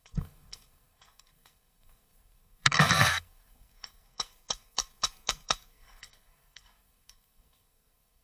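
Paintball marker shots: a thump just after a second and a loud half-second burst about three seconds in, then a quick string of about seven sharp pops at roughly five a second, followed by a few fainter ones.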